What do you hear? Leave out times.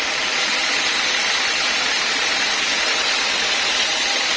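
Homemade band sawmill running steadily, a constant mechanical drone from its motor and blade.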